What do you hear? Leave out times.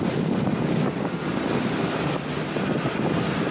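Small open motorboat underway at speed on choppy water: wind buffeting the microphone over the steady rush of water and wake along the hull.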